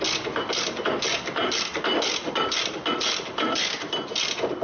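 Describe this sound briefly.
Ratchet wrench with a 17 mm socket clicking in quick repeated strokes as it turns a brake caliper bolt tight.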